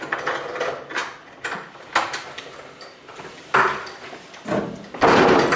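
A series of separate clicks and knocks at a wooden apartment front door, like a key working the lock. A much louder thud comes about four and a half seconds in.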